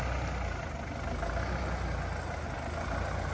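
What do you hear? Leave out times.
Mahindra Thar's engine running steadily at low revs as the 4x4 crawls slowly through a deep rut on a dirt off-road trail.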